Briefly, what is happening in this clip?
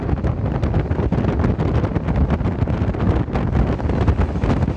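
Steady wind rushing over a phone microphone, with the running rumble of a moving express passenger train.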